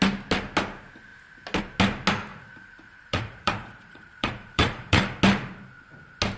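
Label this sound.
mallet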